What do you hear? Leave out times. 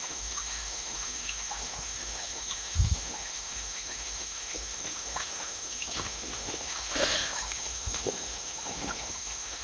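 Shallow stream water trickling, with scattered small splashes and clicks as someone wades and searches it for shrimp.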